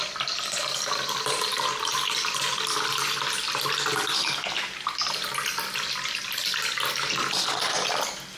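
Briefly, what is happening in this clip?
Soy milk poured from a carton into a glass measuring cup. It starts with uneven glugs and splashes.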